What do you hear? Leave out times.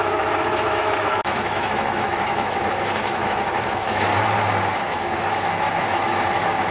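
A few clicks and knocks.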